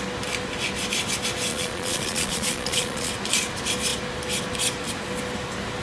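A toothbrush rubbing over the greased metal slide of a KSC Glock 19 airsoft pistol in quick, irregular scrubbing strokes, taking off the excess grease.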